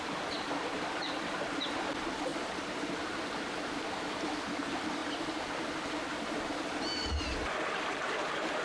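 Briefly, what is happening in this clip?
Forest ambience.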